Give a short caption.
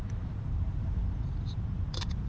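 Steady low outdoor rumble of road traffic and wind, with a few light clicks.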